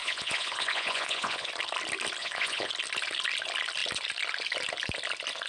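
Hot oil sizzling and crackling around peeled hard-boiled eggs frying in a kadai: a dense, steady sizzle with many small pops.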